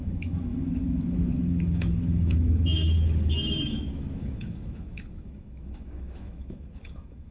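Chewing and eating rice by hand from a steel plate, with scattered small clicks. Over the first half a low rumble swells and then fades, with two short high tones just past the middle of it.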